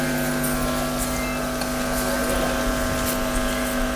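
Steady electrical hum with several evenly pitched overtones, unchanging throughout, over a faint low rumble.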